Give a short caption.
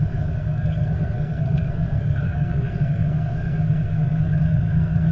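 Steady cockpit noise of an Airbus A320 taxiing: a constant low rumble from the idling engines and the rolling airframe, with a faint steady whine above it.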